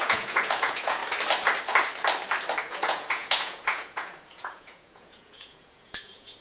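Small audience applauding, dying away about four seconds in, with a single sharp click near the end.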